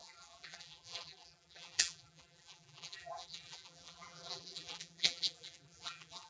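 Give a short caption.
Sharp plastic clicks and snaps of a Mini key fob's casing being pried open with a small screwdriver, with handling rustles and scrapes between.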